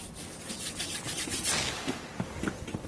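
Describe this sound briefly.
A wooden string-pull launcher spinning a bamboo dragonfly's rotor.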